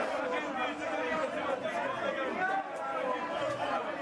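A loud crowd of football supporters celebrating, many voices shouting over one another without a break.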